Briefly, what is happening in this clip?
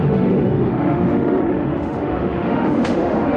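Chengdu J-20 fighter's twin jet engines, a loud steady rumble as it flies a display overhead.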